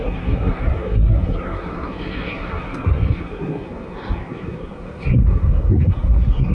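Birds calling and chirping faintly over a snowy outdoor scene, with gusts of wind rumbling on the microphone, heaviest in the last couple of seconds.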